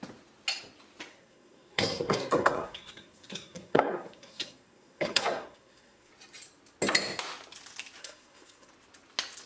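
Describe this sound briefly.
Flat steel bars and small metal parts clanking and being set down on a wooden workbench, a string of separate knocks and clinks.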